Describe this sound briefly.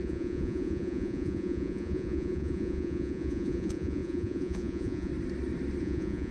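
Jet airliner's engines and rolling rumble heard from inside the passenger cabin while the plane taxis: a steady, loud drone with a constant hum.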